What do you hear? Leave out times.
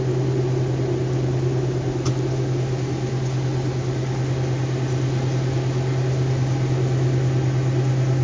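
A steady low hum.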